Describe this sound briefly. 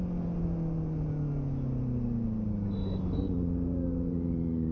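Benelli TNT 600i's inline-four engine through an IXIL aftermarket exhaust, ridden under way. The revs climb in long pulls that break off at shifts.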